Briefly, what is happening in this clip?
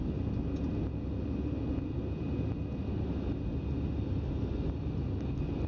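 Jet airliner engines and rushing air heard from a window seat inside the cabin: a loud, steady rumble through takeoff and climb.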